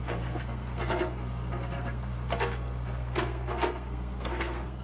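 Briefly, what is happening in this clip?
A Sany SY60C mini crawler excavator's diesel engine runs steadily while the machine works, with many sharp metallic clanks and knocks.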